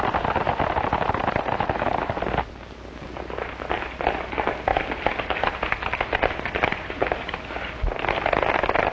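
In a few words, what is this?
horse hooves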